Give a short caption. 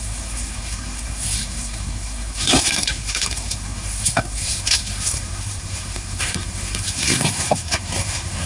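Wooden buck-saw parts being handled on a tree stump.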